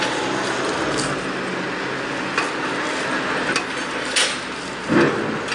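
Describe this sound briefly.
Construction site din: steady noise of machinery and traffic.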